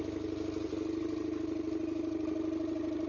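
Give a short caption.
60 hp Evinrude outboard motor running steadily at an even speed on a test stand, with no revving, and water splashing from its lower unit.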